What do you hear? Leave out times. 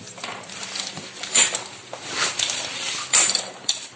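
Light handling sounds as thread-seal (PTFE) tape is wound onto the threaded hot-water outlet of an electric water heater: soft rustling with a few sharp clicks and clinks of metal fittings.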